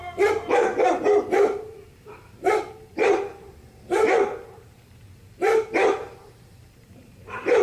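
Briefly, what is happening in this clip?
A dog barks in runs of several quick barks.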